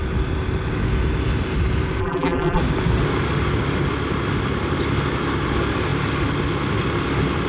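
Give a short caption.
Loud, steady motor-vehicle noise with no breaks.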